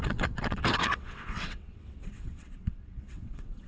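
Fingers handling an action camera right at its microphone. A quick run of clicks and scratches in the first second is followed by a short scraping rub, then faint scattered ticks as the camera is turned around.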